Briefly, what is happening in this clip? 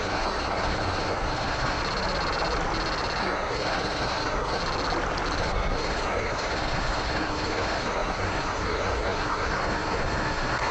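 Shallow stream water rushing steadily over rocks close to the microphone.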